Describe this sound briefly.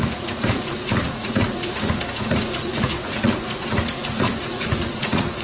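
Motorised treadmill running, its motor humming steadily under quick, regular footfalls as a person and a dog walk on the moving belt.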